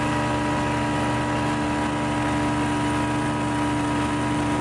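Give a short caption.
Yamaha Enduro two-stroke outboard motor running at a steady throttle while towing a banana boat, with water rushing past the hull. The engine note holds constant.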